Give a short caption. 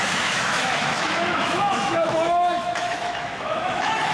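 Ice hockey play in a rink: players' indistinct shouts and calls over a steady echoing din, with scattered sharp clacks and slams of sticks and puck, some against the boards.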